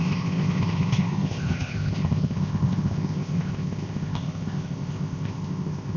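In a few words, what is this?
truck engine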